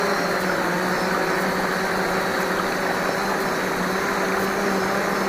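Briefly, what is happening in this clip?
DJI Phantom 4 Pro quadcopter in flight: a steady propeller hum over an even background hiss.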